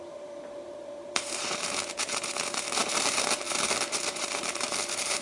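Stick-welding arc on a 1/8-inch 7018 electrode, powered by a Weldbull Miura 180 mini inverter welder. It strikes about a second in and crackles steadily from then on. The electrode holder is on straight polarity (electrode negative) instead of reverse, so the arc does not have the usual 7018 sound.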